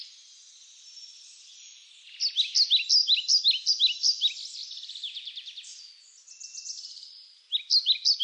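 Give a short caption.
A bird singing.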